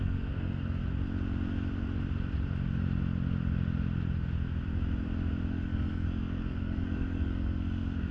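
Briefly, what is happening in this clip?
An engine running continuously, its steady drone shifting in pitch a few times.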